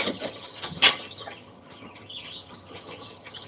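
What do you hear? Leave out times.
Scattered short scuffs and clicks of malamute puppies moving about on concrete.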